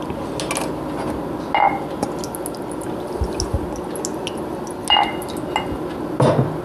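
A handful of sharp kitchenware clinks of glass and metal, some with a brief ring, the loudest near the end, over a low steady hum.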